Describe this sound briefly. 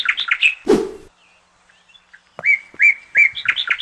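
Small birds chirping. Two short trilled bursts come first.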